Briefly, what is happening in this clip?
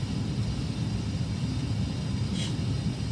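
Steady low rumble of cabin noise aboard an Airbus A350-900 in flight, heard at a window seat over the wing: the Rolls-Royce Trent XWB engines and the airflow past the fuselage.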